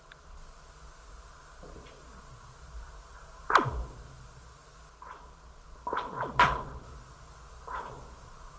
GJCR+HX Utena, Lietuva - Lake ice Andromeda
Utenos rajono savivaldybė, Utenos apskritis, Lietuva, January 2022